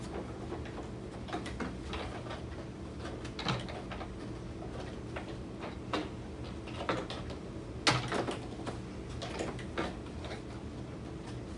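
Scattered light clicks and taps of plastic and foam parts being handled as the top wing of a foam RC biplane is lined up on its struts, with the sharpest knock about two-thirds of the way in.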